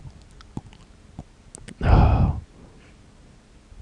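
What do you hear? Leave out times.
A person chewing chewy Mentos mints: scattered soft wet mouth clicks and smacks.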